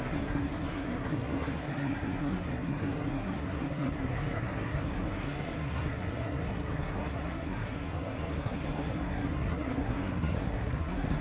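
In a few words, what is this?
ship engine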